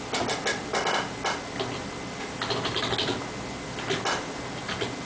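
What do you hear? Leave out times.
Typing on a computer keyboard: irregular clusters of short keystroke clicks.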